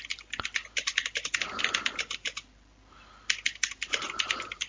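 Typing on a computer keyboard: quick runs of keystrokes, with a pause of about a second midway.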